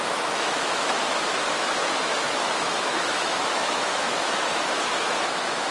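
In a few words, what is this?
river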